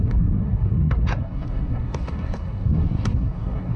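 Wind rumbling on the microphone, with about five sharp clicks and taps as hands handle the mast's broken aluminium gooseneck fitting, whose pin has sheared.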